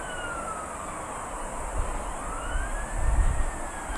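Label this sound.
siren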